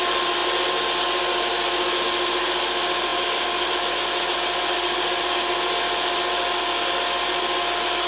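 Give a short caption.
DeWalt benchtop thickness planer running with a steady motor whine.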